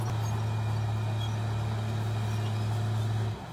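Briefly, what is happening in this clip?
Komatsu D53P crawler bulldozer's diesel engine running hard at a steady pitch while the blade pushes soil.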